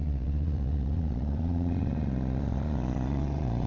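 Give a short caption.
Harley-Davidson V-twin motorcycle engine running under way. It pulls steadily.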